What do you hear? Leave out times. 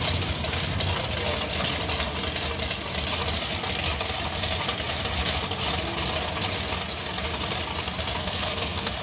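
Drag-racing doorslammer engines running loudly at the starting line.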